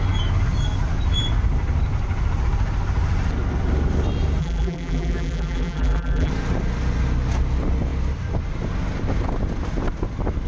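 Steady low rumble of traffic and vehicle noise while moving along a busy street. The rumble eases about eight seconds in, and wind buffeting on the microphone crackles through the last few seconds.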